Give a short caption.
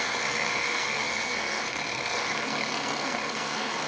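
Benchtop mini mill running with a stub drill boring a series of holes into a steel block. The spindle motor and gearing give a steady whine over the noise of the cutting.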